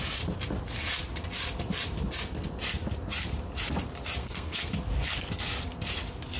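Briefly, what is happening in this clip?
Wide clear tape dabbed again and again onto a carpeted car trunk mat to lift pet hair: an irregular run of short rubbing, sticky crackles as the tape is pressed down and pulled away.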